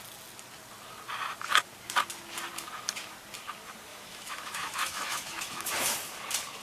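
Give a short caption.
Scottish terrier puppy scampering on a hardwood floor, its claws clicking and skittering in scattered bursts, with breathy panting now and then.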